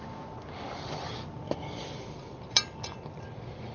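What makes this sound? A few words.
metal clinks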